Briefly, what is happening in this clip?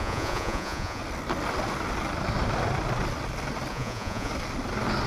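Downhill mountain bike riding fast over a rough dirt-and-rock trail: tyres rumbling over the ground with scattered knocks and rattles from the bike, and wind buffeting the action camera's microphone.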